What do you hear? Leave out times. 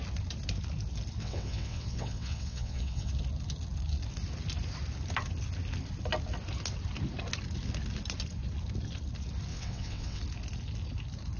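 Meat sizzling on a grill, with scattered sharp pops.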